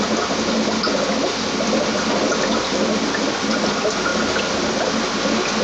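Aquarium water trickling and bubbling over a steady low hum, with scattered small pops and drips.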